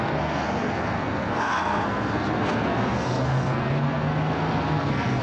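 Road traffic noise: a steady rush of passing vehicles, with a low engine hum that strengthens about halfway through and a brief higher-pitched sound about one and a half seconds in.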